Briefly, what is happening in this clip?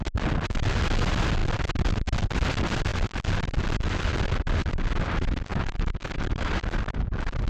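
Loud, steady wind rush buffeting a cheap camera's microphone on a moving scooter, drowning out other sound.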